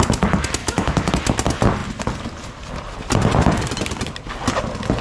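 Paintball markers firing rapid strings of shots, a fast even rattle of sharp pops. The firing is heaviest in the first two seconds, with another burst about three and a half seconds in and a few more shots near the end.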